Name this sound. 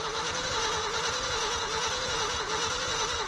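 engine starter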